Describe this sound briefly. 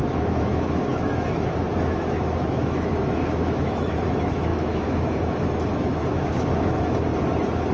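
Steady, dense din of a large flock of three-week-old broiler chickens in a closed shed, with a few faint higher peeps, over a constant low hum.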